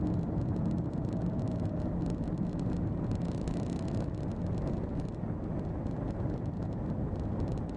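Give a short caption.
Car engine and tyre noise heard from inside a moving car: a steady engine hum over road rumble.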